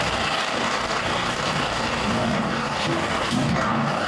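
John Deere tractor's diesel engine idling steadily, with two brief louder swells past the middle.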